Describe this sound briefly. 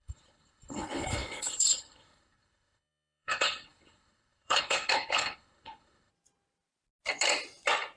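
A wrench clinking against a motorcycle's chain adjuster jam nuts as they are tightened: short clusters of metallic clinks and taps with pauses between.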